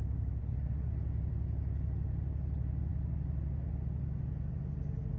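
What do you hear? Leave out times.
Diesel truck engine running steadily at highway speed, heard from inside the cab as a strong low hum.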